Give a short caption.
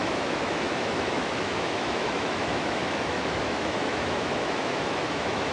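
Barachukki Falls on the Kaveri (Cauvery) river in heavy flow: a steady, loud rush of water pouring over the rocky falls.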